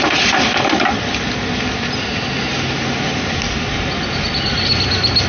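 A few short, sharp handling sounds in the first second, then the faint, steady buzz of honey bees around the open top bars of a top-bar hive.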